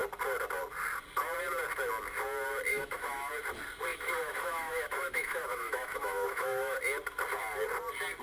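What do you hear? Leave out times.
A voice received over single-sideband on an HR 2510 radio tuned to 27.555 upper sideband, sounding thin and squeezed into a narrow band, with occasional crackles of static.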